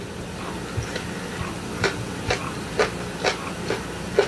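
Metal chopsticks clicking and tapping against plates and bowls at a meal: a run of light, sharp clicks, about two a second and a little uneven, over a faint steady room hum.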